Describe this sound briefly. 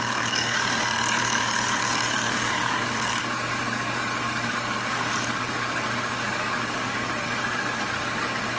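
Milling machine running, its cutter surfacing the warped top flange of a Tillotson Model A Ford carburetor: a steady motor hum under a high cutting whine.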